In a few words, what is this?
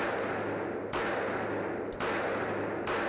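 gun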